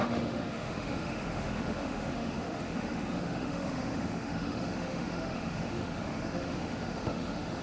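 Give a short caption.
Diesel engine of a JCB 3DX backhoe loader running at a steady speed while the backhoe digs, with a few faint knocks.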